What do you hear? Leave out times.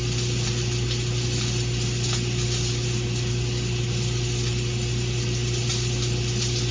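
Sausage frying in a skillet, sizzling steadily with faint scattered crackles, over a steady low hum.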